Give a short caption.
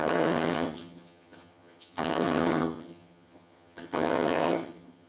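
Long hand-turned pump auger cutting into an oak trunk to widen the bore.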